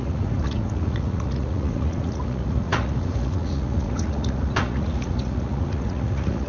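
Small waves lapping and sloshing against the harbor seawall and pilings, with scattered wet clicks and two sharper slaps, about two and a half and four and a half seconds in, over a steady low rumble.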